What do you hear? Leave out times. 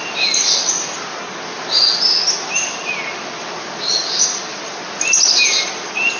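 Small birds chirping.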